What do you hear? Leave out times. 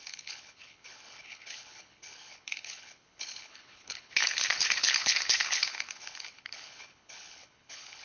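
Aerosol can of primer spraying over freshly welded car-body repairs.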